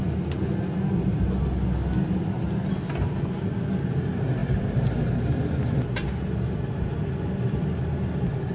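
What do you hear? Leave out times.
Metal ladle and spatula clinking now and then against a steel wok and a plate as fried rice is scooped out and served, over a steady low kitchen rumble.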